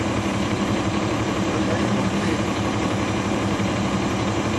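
Caterpillar C13 ACERT inline-six diesel engine of a NABI transit bus running steadily, heard from inside the bus, with an even hum that neither rises nor falls.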